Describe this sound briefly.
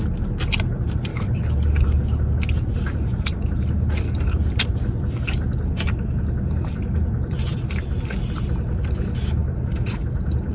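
A person chewing and biting food close to the microphone, with irregular wet mouth clicks and small crunches. A steady low rumble of a car interior runs underneath.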